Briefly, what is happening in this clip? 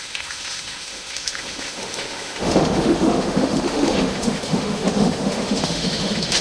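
Heavy rain with thunder, fading in from silence and growing steadily louder, with many small drop ticks.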